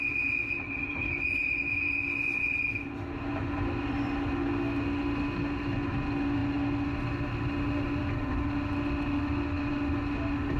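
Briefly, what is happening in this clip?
Tokyo Metro 03 series chopper-controlled electric train running, heard from inside motor car Moha 03-212.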